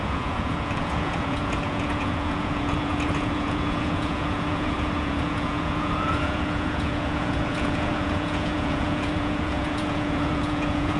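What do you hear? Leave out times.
Keisei 3000 series electric train running at speed, heard from inside the car behind the driver's cab: a steady whine from its Toyo IGBT-VVVF traction motors and TD-drive gearing over the rumble of wheels on rail.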